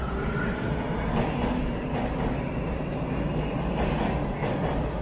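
A Toronto subway train running in the station: a steady, loud rolling noise of steel wheels on track.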